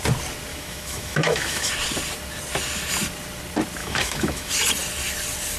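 Bore snake cord being fed into the chamber of an AR-15 upper receiver: soft rubbing of the cord, with a sharp knock about a second in and a few lighter clicks against the rifle.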